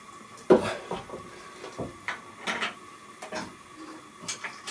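Irregular knocks and clinks of hand tools and metal parts being handled while a car's front strut is fitted. The loudest knock comes under a second in, with lighter clicks scattered after it.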